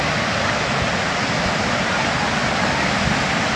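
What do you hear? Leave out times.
A steady rushing noise that does not change.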